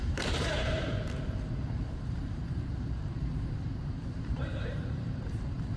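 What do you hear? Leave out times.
Kendo bout on a wooden gym floor.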